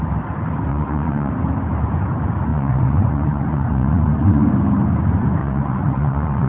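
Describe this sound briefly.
An engine running steadily at idle.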